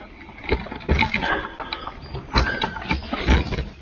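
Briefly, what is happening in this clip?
Electric fat bike rattling and clattering over a rough trail: irregular knocks and jolts over a low rumble, with a few short squeaks.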